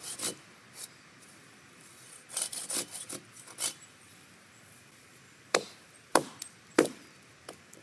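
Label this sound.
hatchet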